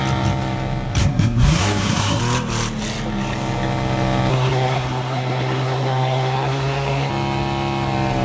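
Honda Valkyrie Rune's 1.8-litre flat-six engine held at steady high revs through a burnout. Its pitch drops and climbs back about one and a half seconds in and again near the end, with a burst of harsh noise between about a half and two and a half seconds in.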